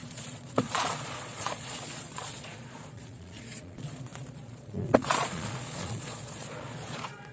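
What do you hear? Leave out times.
Wet, gritty charcoal-sand crumbles scooped by hand, squeezed and poured back into a plastic tub of water, with a continuous sloshing, crumbling noise.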